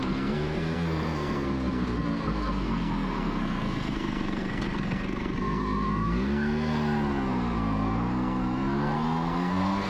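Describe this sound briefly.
Two-stroke engine of a 1989 Kawasaki B1 motorcycle under way.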